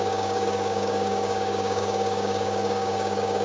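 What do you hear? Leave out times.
Film projector running steadily: a constant motor hum and mechanical whir that does not change.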